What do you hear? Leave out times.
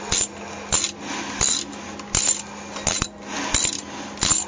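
Sharp metallic clinks and clicks, irregular and sometimes in quick runs, from a wrench working the flange bolts of a replaceable-core suction filter-drier shell while the bolts are snugged up. A steady low hum runs underneath.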